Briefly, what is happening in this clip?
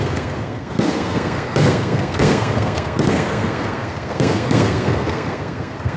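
Dense fireworks barrage (vedikkettu).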